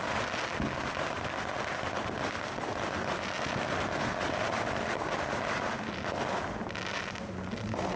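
Many fireworks and firecrackers going off at once: a dense, continuous crackling and popping, easing slightly about seven and a half seconds in.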